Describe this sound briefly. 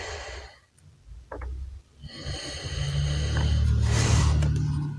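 Pages of a softcover comic book being turned by hand: about five soft rustling swishes of paper.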